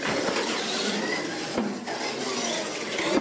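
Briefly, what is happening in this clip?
Radio-controlled monster trucks racing across a smooth tiled floor: motors whining and tyres squealing.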